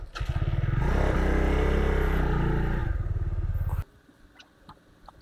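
Benelli TNT25's single-cylinder engine revved up and held at a steady high rev for about three seconds, then cut off abruptly.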